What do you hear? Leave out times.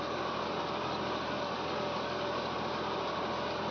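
New Holland 5620 tractor's diesel engine running steadily under load as it pulls a cultivator through the soil.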